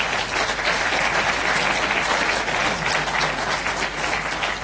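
Lecture audience applauding, a steady round of clapping from many hands.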